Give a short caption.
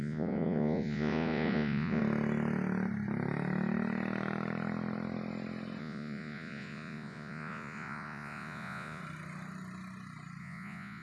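A motor vehicle's engine passing by.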